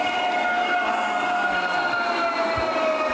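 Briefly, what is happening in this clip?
Model electric train locomotive running on its track, its motor giving a steady whine that sinks slowly in pitch.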